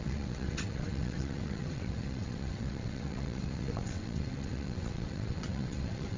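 Steady low cabin rumble inside an Airbus A320-214 airliner, with a couple of faint sharp clicks about half a second and a second into it.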